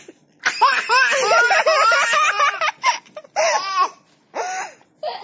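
A baby laughing hysterically: one long run of rapid, high-pitched belly laughs starting about half a second in, then a few shorter bursts of laughter with pauses between them.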